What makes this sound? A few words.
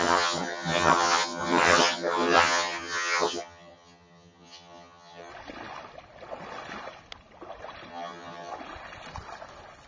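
water splashing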